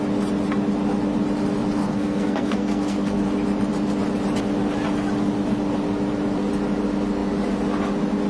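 Steady mechanical hum, as from a running kitchen machine or ventilation fan, with a few faint clicks over it.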